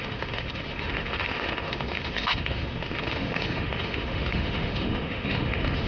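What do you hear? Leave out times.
Mountain bike riding down a dry dirt singletrack: a steady low rumble of tyres and jolting over the trail, with a few sharp rattling knocks from the bike over bumps.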